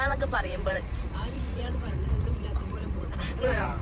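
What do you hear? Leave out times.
Steady low rumble of a moving road vehicle, with people talking in short bursts over it.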